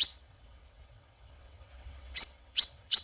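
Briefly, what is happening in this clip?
Cucak rawis bird calling.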